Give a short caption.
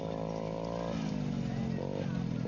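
Small single-cylinder pit bike engine on a three-wheeler being ridden, holding a steady buzzing rev.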